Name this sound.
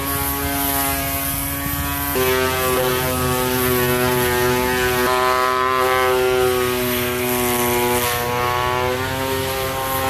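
orbital sander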